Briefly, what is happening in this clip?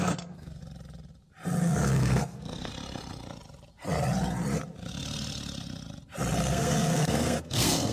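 Tiger roaring and growling again and again, a run of loud, rough calls separated by short pauses.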